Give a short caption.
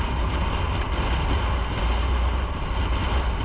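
Motorcycle riding at a steady speed: engine and wind noise on the bike-mounted microphone, a loud even rumble that stays steady.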